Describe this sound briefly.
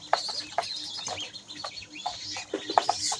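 Grey-headed swamphens (a brood of downy chicks with an adult) calling with high, short cheeps, mixed with many quick sharp ticks from pecking at feed on the pen floor.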